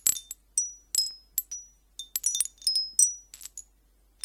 After 12 years it was time to contribute to this wonderful website. Some recordings of my mother's wind chimes.
They are wooden, metal, or glass and i recorded them with a sm7b, focusrite preamp. unedited and unprocessed, though trimmed.
I'll try to record them all.